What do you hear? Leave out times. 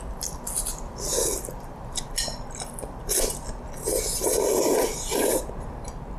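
Close-up eating of Hokkien prawn noodles.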